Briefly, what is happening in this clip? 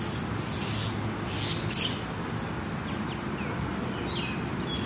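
A few scattered short, high-pitched chirps.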